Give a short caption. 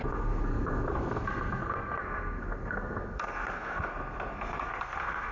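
Two marbles rolling and rattling down the zigzag grooves of a wooden marble run, with many small clicks and knocks as they hit the groove walls and each other, plus a brief run through a plastic spiral track section.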